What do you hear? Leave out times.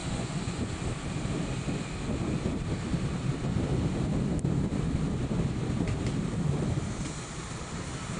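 Wind rushing over the microphone, mixed with the engine and road noise of a motorcycle riding along a street.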